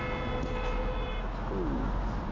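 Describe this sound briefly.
Road traffic rumbling past on a busy street.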